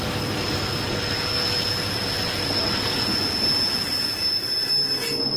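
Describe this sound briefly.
Freight train rolling by with a steady, high-pitched wheel squeal over the rumble of the cars, the squeal of wheel flanges grinding against the rail.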